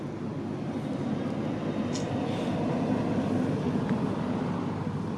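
Low rumble of a vehicle passing in the background, swelling towards the middle and easing off again.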